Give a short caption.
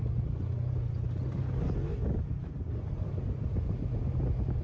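Polaris RZR side-by-side's engine running steadily at trail speed, with scattered knocks and scrapes from the rough dirt trail and brush.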